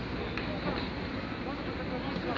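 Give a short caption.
A tractor engine runs steadily under scattered voices of people talking nearby. A few sharp knocks come through.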